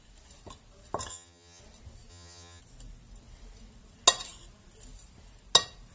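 Ceramic plate clinking as a filling is mixed in it: four short, sharp clinks over a quiet background, the loudest a little past halfway and two in quick succession near the end.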